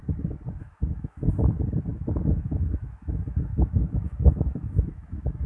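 Air from an electric fan buffeting the microphone: an irregular low rumble with short dips about half a second in and just before the end.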